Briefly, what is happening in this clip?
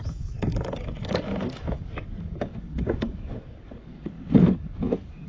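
Knocks, clicks and scraping of a just-caught catfish and tackle being handled in a plastic kayak.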